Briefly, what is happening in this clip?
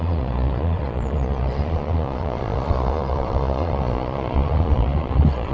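Steady outdoor rumble and hiss, like distant traffic.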